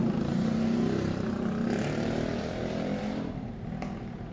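A motor vehicle's engine revving close by on the street, its note rising slightly, then fading away about three and a half seconds in.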